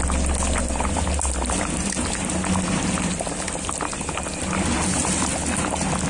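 Thick fish curry boiling in a wok, a steady bubbling with many small pops, and one sharp click about one and a half seconds in.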